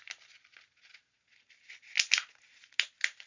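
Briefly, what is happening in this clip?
A small plastic zip-top bag crinkling and rustling in the hands as buds are shaken out of it, in three long spells of dense crackling with short pauses between.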